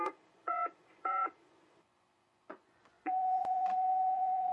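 Railroad radio tones: three short touch-tone-style beeps, then one long steady beep of about two seconds, ahead of a voice transmission.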